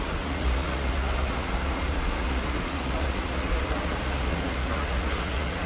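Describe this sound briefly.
Steady background noise of an airport terminal walkway, with a constant low traffic rumble and faint voices of people around.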